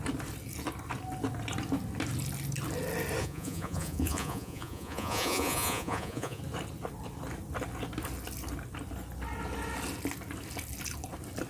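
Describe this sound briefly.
Close-miked chewing and wet mouth sounds of a person eating rice and chicken curry by hand, with two longer, louder swells of noise.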